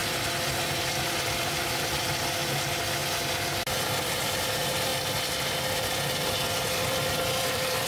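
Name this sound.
soy milk machine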